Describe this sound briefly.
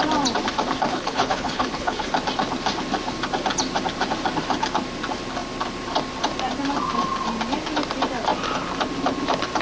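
Small dog snuffling and pawing at the open end of a metal drain pipe, hunting a chipmunk inside.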